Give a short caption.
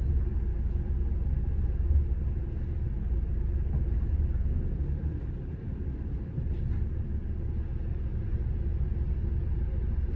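City bus running along, a steady low engine and road rumble.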